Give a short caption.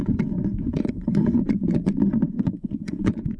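Underwater sound picked up by a camera submerged with a freediving spearfisherman.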